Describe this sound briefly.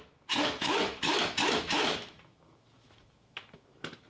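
A wrench loosening a truck's suspension control arm bolt.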